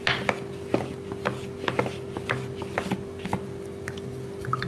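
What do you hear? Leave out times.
Paintbrush worked across wet paint on paper, giving a run of light, irregular taps and scratches.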